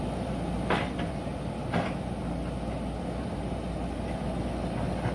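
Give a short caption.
JCB 3DX backhoe loader's diesel engine running steadily while the backhoe works, with a few sharp knocks of the bucket on brick and concrete rubble.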